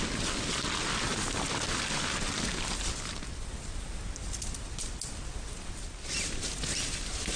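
Nylon tent fabric rustling and crinkling as a small tent is shaken out and handled, with a few sharp clicks a little past the middle and more rustling near the end.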